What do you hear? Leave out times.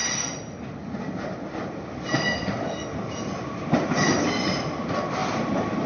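Bombardier AGC regional multiple unit pulling into a station and passing close by, growing steadily louder as it comes.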